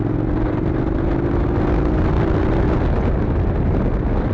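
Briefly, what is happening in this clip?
Honda NC700's 670 cc parallel-twin engine pulling the motorcycle along a gravel track, heard from on board.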